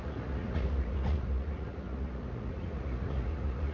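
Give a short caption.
Express passenger train running, heard from on board: a steady low rumble of the coach's wheels on the rails.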